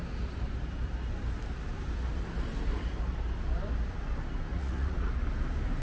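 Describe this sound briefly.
Street ambience of buses and traffic: a steady low engine rumble with people talking in the background.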